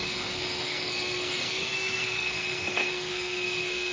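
A steady mechanical hum at one unchanging pitch over a constant hiss, with a faint click about three seconds in.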